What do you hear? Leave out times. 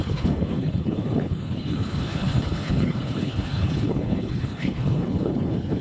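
An engine running steadily with many held tones, over an uneven low rumble of wind on the microphone.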